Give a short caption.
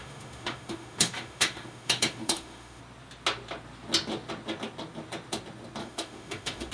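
End of a rivet scratching and tapping on the steel van wall behind a bracer, marking the spots behind PEM nuts that are to be drilled out.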